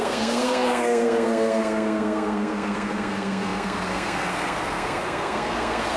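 A road vehicle's engine passing on a city street. Its note rises about half a second in, then falls slowly as it goes by, over steady traffic noise.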